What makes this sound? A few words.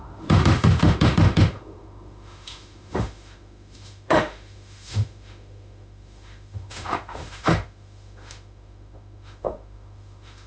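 knocking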